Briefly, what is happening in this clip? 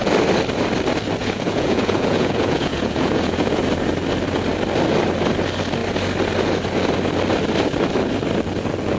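Yamaha Grizzly 450 ATV's single-cylinder four-stroke engine running steadily with a low hum as the quad rides along a trail, with wind rushing over the camera microphone.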